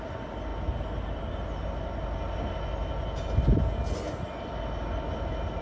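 Class 66 diesel locomotive's EMD two-stroke V12 running with a steady low rumble and hum as it slowly hauls a train of hopper wagons. There is a low thump and a short high hiss a little past halfway.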